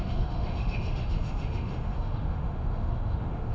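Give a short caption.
Birds chirping and trilling again and again in short, rapid phrases, over a steady low rumble of wind and riding noise from a moving bike.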